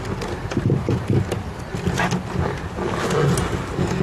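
Chicken wire being wrapped and squeezed around a glass garden-light globe, with soft rustling of the wire and a few short knocks against the wooden table about a second in.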